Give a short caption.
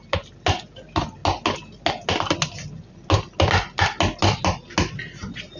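Metal spoon tapping and scraping against the steel pot and the plastic canning funnel while packing thick pickle-soup mix into a glass jar.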